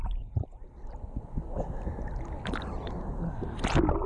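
River water churning and bubbling, heard muffled through a GoPro's microphone held underwater, with a few sharp splashing bursts, the loudest near the end, as a swimmer moves through the water close to the camera.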